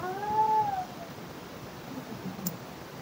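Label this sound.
toddler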